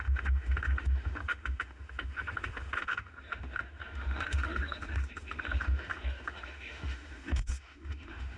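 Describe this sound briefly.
Gusting wind buffeting the microphone outdoors, a heavy, uneven low rumble, with voices and chatter in the background.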